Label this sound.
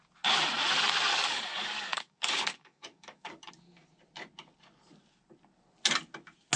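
power tool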